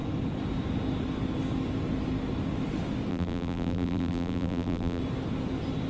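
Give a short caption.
Steady machine hum with several held tones, unchanging throughout. Faint, irregular light ticks are scattered over it, fitting pigeons pecking seed off concrete.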